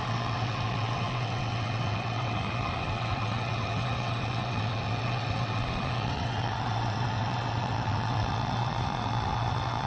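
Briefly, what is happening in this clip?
Wagner electric heat gun running steadily, its fan motor humming under the hiss of blowing hot air, aimed at a plastic latch part to soften it for re-bending.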